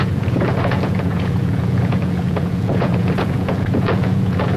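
Low steady drone of a boat's engine, with faint scattered clicks over it.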